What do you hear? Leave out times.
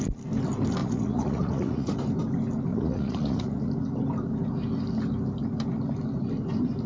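Water lapping and dripping against a small boat's hull over a steady low hum.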